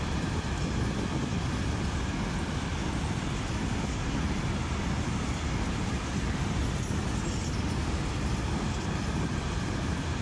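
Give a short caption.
A long freight train of covered hopper wagons rolling past close by behind a Class 66 diesel locomotive: a steady, loud rumble and clatter of wheels on rail.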